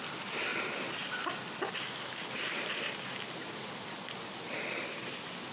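Chickens clucking softly while foraging: two short clucks close together about one and a half seconds in. Faint rustling in dry leaf litter.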